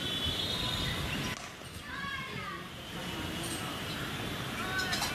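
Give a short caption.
Outdoor field sound at a cricket match.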